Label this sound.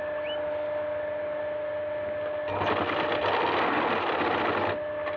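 sewing machine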